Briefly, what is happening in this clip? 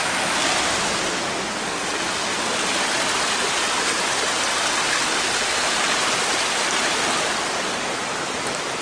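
Nugget Falls waterfall rushing.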